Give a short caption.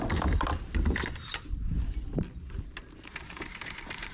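Water splashing and lapping against a plastic fishing kayak, with irregular knocks and clicks of fishing gear being handled on the hull.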